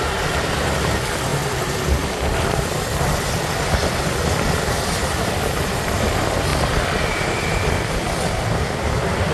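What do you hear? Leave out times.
Motorbike riding along a street, heard from the rider's seat.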